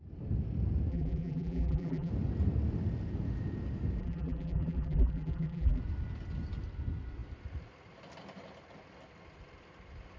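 Farm tractor engine running as it pulls a rotary hay tedder, a heavy low rumble that drops to a quieter, steadier level about seven seconds in.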